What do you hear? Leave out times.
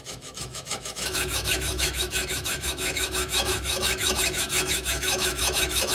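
Flat hand file rasping along the rusty steel blade of a 1913 bayonet clamped in a vise, in quick, even strokes with a few short pauses.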